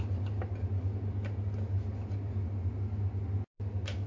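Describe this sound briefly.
Wooden rolling pin rolling out momo dough on a wooden board.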